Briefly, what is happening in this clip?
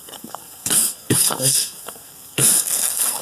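Irregular clicks, taps and rustles from a CPU tower cooler and its wire mounting clip being handled and turned over in the hands.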